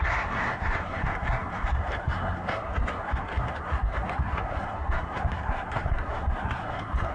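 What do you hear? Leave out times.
Rapid, uneven clicking and knocking, many strokes overlapping, with low thuds underneath. It fits a clock's tick-tock or clip-clop percussion stacked several times over in an effects-processed nursery-rhyme track.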